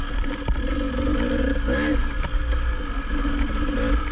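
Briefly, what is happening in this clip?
Dirt bike engine revving up and easing off again and again while riding a rough trail.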